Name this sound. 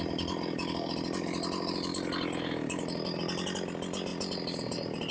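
chainsaw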